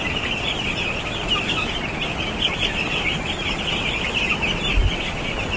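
A large flock of twelve-day-old broiler chicks peeping continuously, a dense high-pitched chatter, with a brief low thump about four and a half seconds in.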